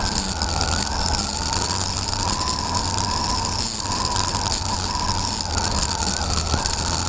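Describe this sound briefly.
Onboard sound of a radio-controlled Seawind model seaplane's motor and propeller running under power in flight: a steady high whine over a buzzing drone.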